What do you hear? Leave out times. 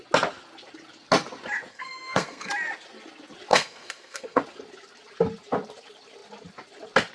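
Dry firewood sticks and branches knocking and clattering as they are handled and gathered into a bundle: a string of irregular sharp knocks.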